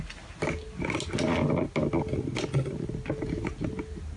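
Konica Minolta bizhub C284e office copier being switched on: a click about half a second in, then a steady hum with small rattling clicks from its motors starting up for about three seconds, stopping shortly before the end.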